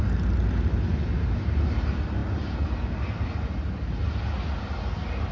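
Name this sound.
jet engine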